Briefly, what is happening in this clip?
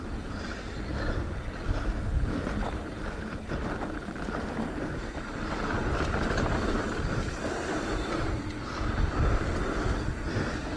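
Mountain bike riding down a dirt flow trail: tyres rolling over dusty gravel and the bike rattling over bumps.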